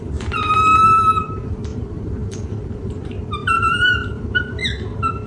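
Baby macaque giving high tonal coo calls: one long call about a second in, then a run of shorter calls in the second half, over a low steady hum.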